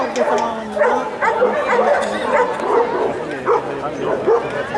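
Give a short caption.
Dogs barking repeatedly over people talking.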